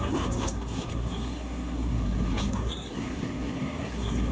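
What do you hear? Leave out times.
Heavy earthmoving machinery running steadily, with squealing and a dense run of metallic clicks and clanks over the engine drone.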